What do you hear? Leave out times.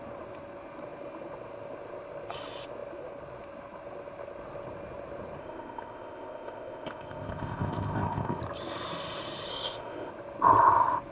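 A scuba diver breathing through a regulator underwater.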